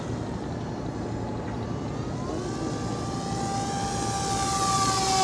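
Volantex Firestar Pro mini electric RC plane's motor and propeller whining under power. The whine starts about two and a half seconds in, grows louder as the plane comes close in a low pass, and dips slightly in pitch as it goes by.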